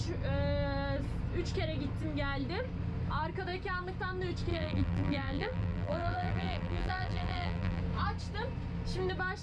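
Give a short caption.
A woman talking over a tractor engine running steadily, heard from inside the cab.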